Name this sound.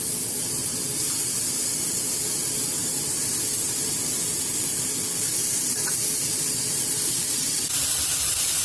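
frying chicken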